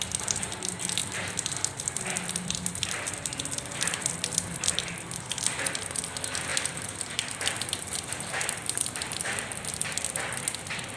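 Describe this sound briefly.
Rain falling on wet ground and puddles, a steady hiss with many separate drops striking and splashing.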